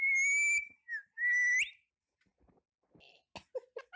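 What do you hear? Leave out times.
Indian ringneck parakeet whistling.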